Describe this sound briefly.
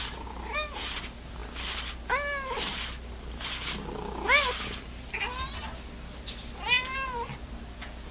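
Domestic cat meowing again and again, about ten short calls that rise and fall in pitch. Between the meows come crackly rasps as a sticky lint roller is rolled over its fur.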